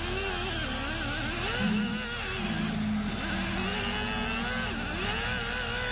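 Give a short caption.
Air die grinder with a small abrasive disc cleaning the old gasket off a truck wheel hub's mating surface, so that new silicone will seal the leak. Its whine rises and falls in pitch as the disc bears on and eases off the metal.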